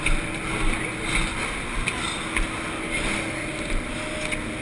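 Muffled low thumps and jostling from a body-worn action camera in its housing, about one or two a second, over a faint steady hum.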